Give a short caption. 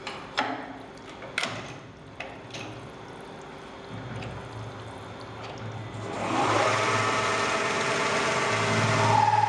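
CNC lathe running: a few sharp clicks and knocks.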